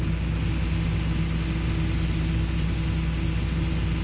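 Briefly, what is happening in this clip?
Diesel engines of a John Deere tractor and combine running steadily under load during grain carting, as the combine unloads corn into the grain cart.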